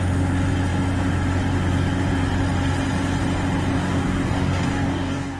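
Crawler crane's heavy engine running steadily, fading out near the end.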